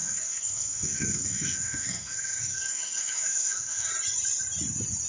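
Steady high-pitched hiss of compressed air escaping at the fitting of a steam boiler's air pilot pressure switch, with low rumbling bumps of handling now and then.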